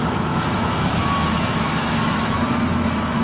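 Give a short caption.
Yanmar AG600A combine harvester's diesel engine running steadily as it cuts rice, a continuous low hum.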